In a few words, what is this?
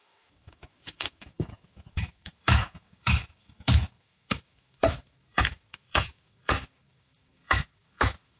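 machete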